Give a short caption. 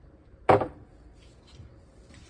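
Knocks and clatter of bottles and a glass jar being handled on a counter.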